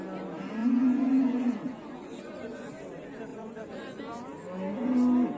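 Cattle mooing twice: a steady call lasting about a second, starting about half a second in, and a shorter one about four and a half seconds in.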